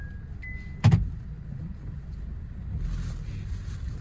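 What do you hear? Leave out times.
Steady low rumble of a car, heard from inside the cabin.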